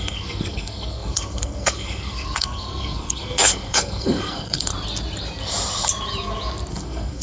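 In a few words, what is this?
eating snails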